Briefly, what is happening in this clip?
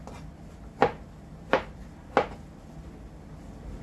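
Kitchen knife cutting tomatoes on a cutting board.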